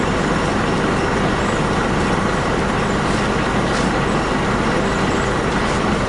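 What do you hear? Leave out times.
A heavy vehicle's engine running steadily, with a constant low drone and no change in pace.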